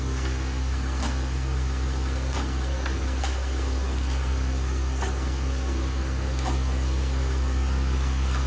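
A steady low electrical hum like a running appliance motor, with light irregular clicks about once a second as a small metal tool taps a small steel bowl while green chillies are cut up.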